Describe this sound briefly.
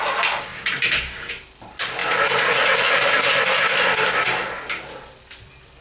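Metal lathe slide being wound along by its handwheel: a dry mechanical whirring in two spells.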